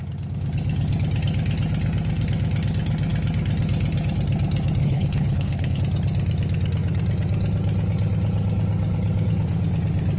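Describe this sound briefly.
Yamaha Road Star Warrior's big-bore V-twin, fitted with a 110 cubic inch big bore kit, running on its first start after the rebuild, with a deep sound. It comes in abruptly and runs at a steady idle.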